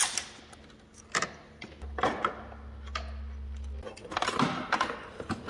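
Cordless ratchet spinning out the last chaincase cover bolt, stopping just after the start with one short blip after it. Then scattered metal clinks and knocks as the chaincase cover is worked loose and pulled off.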